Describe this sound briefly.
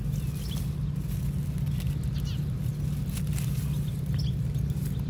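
Outdoor field ambience: a steady low hum with small birds chirping faintly now and then.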